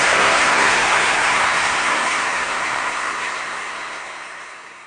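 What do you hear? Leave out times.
Large concert audience applauding.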